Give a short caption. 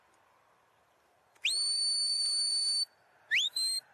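Shepherd's whistle commands to a working sheepdog.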